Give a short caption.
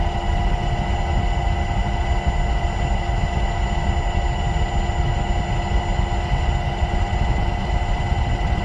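Steady aircraft engine drone with several high, fixed whines, as heard from inside the aircraft.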